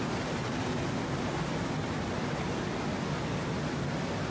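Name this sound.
stream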